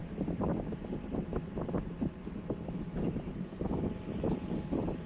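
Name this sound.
backhoe loader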